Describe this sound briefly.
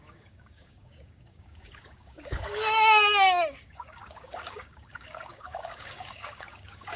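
Shallow water splashing and trickling as a stuffed puppet is dipped and dragged through it by a wading person.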